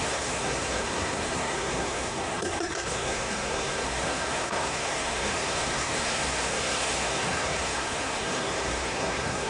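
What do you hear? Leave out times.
Bean sprouts and vegetables sizzling steadily in a stainless steel pan.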